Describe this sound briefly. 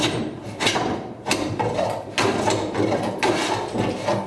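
Wooden hand plane shaving along a timber beam in quick repeated strokes, each a short rasping scrape of the blade cutting a shaving.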